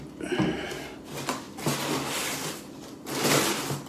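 Rummaging in a cardboard box of beer cans: irregular rustling and scraping of cardboard, the loudest about three and a half seconds in, with a sharp knock right at the start.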